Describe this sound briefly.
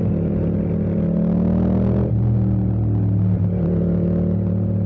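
Parallel-twin motorcycle engine under way, its pitch rising and falling with the throttle.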